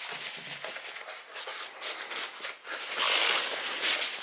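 Packaging wrap rustling and crinkling as a laptop is unwrapped and slid out of it. It gets louder about three seconds in.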